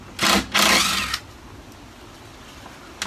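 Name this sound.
ratchet wrench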